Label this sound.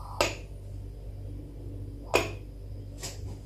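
moka pot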